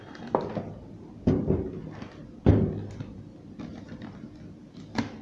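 A handful of sharp wooden knocks and thuds, with newspaper rustling, as a wooden-framed glass-cased physical balance is handled and turned upside down onto newspaper. The loudest knock comes a little under two and a half seconds in.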